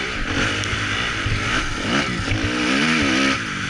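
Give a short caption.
Motocross bike engine heard from on board, revving up and dropping back again and again as the rider works through the gears around a dirt track, with a few sharp knocks from the bike along the way.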